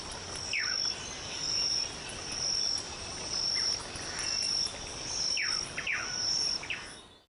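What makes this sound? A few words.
kingfisher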